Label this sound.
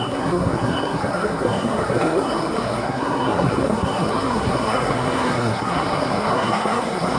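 train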